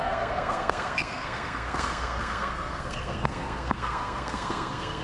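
Pickleball rally: sharp, hollow pops of paddles striking the plastic ball and the ball bouncing on the court, a handful of hits spaced irregularly about a second apart, over low background chatter.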